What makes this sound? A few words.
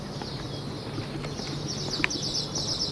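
birds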